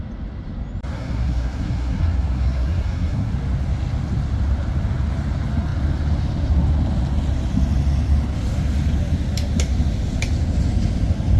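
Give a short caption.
Tram running on street track.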